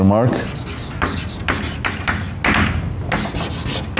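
Chalk scraping on a blackboard in a run of short, irregular strokes, as writing is done.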